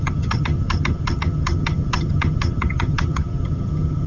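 Trigger of a Springfield Emissary 9mm 1911 pistol clicking in a quick, uneven run of about twenty light taps as it is pressed repeatedly against the grip safety, which is blocking it. There is a steady low hum underneath.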